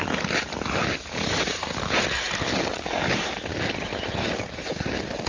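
A long wooden branch scraping and dragging over snow as a dog pulls it, mixed with crunching in the snow; an uneven, continuous rustling scrape.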